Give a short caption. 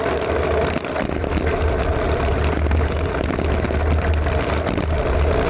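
Engineless soapbox cart rolling fast downhill on asphalt: a steady rumble and whine from its wheels, frequent small knocks and rattles from the body, and wind buffeting the onboard microphone.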